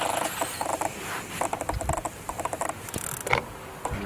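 A large spinning reel working as a hooked carp is played in: short, irregular runs of mechanical clicking and whirring from the reel's gears and line.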